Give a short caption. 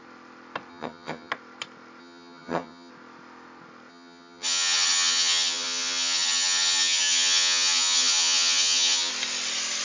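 A hammer knocking on a clay brick, a string of sharp separate strikes.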